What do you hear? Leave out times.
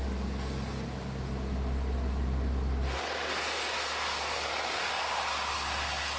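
Turboprop engines of a ski-equipped LC-130 Hercules running, a loud steady drone with a high whine.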